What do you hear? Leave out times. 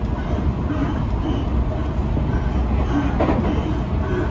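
Inside a Seibu 40000-series electric train at speed: a steady low rumble of wheels running on the rails.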